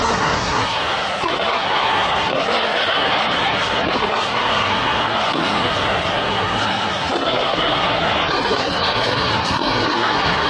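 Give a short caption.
Tennis balls being hit and bouncing in a rally on an indoor hard court: sharp, irregularly spaced pops over a steady hiss.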